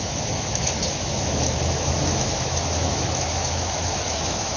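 Heavy rain falling steadily on pavement, a dense even hiss; the hail has given way to plain rain.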